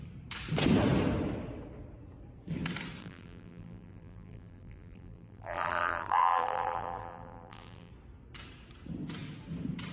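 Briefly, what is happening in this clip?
Kendo fencers sparring with bamboo shinai: a string of sharp thumps and clacks from stamping footwork on a wooden floor and shinai strikes.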